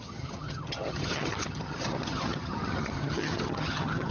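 Scattered clicks, knocks and rustling of handling and movement, with a steady tone starting near the end and rising in pitch.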